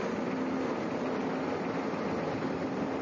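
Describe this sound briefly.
Tractor-driven straw-chopping machine running steadily, with a steady engine hum under the rush of chopped straw being blown out through its pipe.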